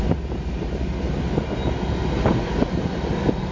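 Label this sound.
freight train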